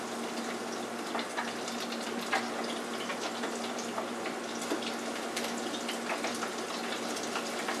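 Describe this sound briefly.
Hot oil in an electric deep fryer sizzling steadily around tempura-battered shrimp.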